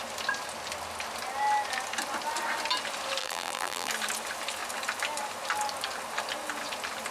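Mutton chops sizzling in hot mustard oil in a kadhai: a steady frying hiss full of crackling pops. A slotted metal skimmer scrapes and clinks against the pan as the golden-brown chops are lifted out.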